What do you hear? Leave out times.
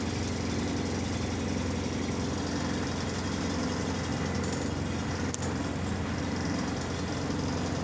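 Engine of a Go-Ahead London single-deck bus (WS116), heard from the passenger cabin, running with a steady hum under rattles of the bus body.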